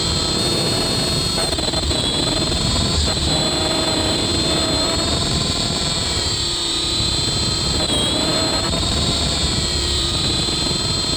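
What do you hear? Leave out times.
Electric RC helicopter in flight, close up from its tail boom: a steady, loud motor and gear whine made of several high tones. The pitch wavers slightly as the rotor load changes during manoeuvres.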